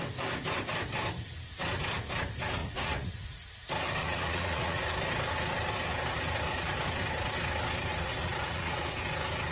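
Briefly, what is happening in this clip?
Truck tyre repair work.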